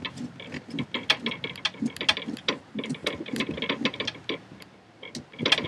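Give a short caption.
A small carving saw working through a pumpkin's wall.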